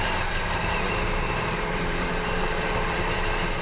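Step-through moped engine running at a steady speed under way, with heavy wind rush on the microphone.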